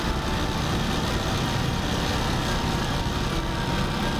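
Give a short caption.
Small motorcycle's engine running steadily at low speed, heard from the rider's seat as a continuous low rumble.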